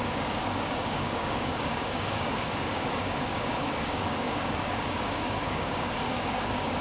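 Steady cabin noise inside an NS ICMm intercity electric train: an even rumble and hiss with a faint steady hum.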